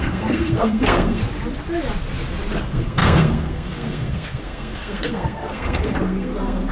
waiting room, Shugakuin Imperial Villa, Kyoto - people
Kyōto-fu, Japan, 1 November 2014, 14:46